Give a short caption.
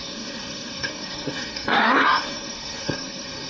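A cat farting inside a covered plastic litter box.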